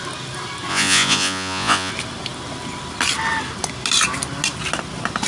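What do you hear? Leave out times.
Metal ladle clinking against a metal bowl and an aluminium cooking pot as raw fish pieces are scraped into the simmering soup.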